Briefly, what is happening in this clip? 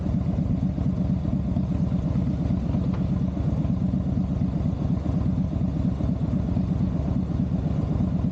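Vehicle engine running steadily with an even low hum.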